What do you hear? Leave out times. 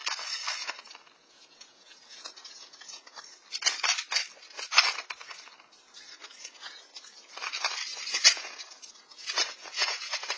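Raccoon eating dry cat kibble from a metal pan close up.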